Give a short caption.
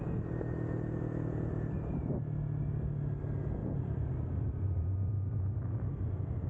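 Kawasaki Ninja 250R's parallel-twin engine, with aftermarket headers and exhaust, running under way.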